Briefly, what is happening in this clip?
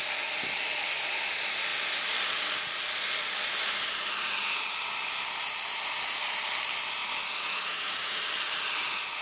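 Align T-Rex 500 electric RC helicopter running, with a steady high whine from its brushless motor and gears over the whoosh of the spinning rotor blades as it lifts off into a hover.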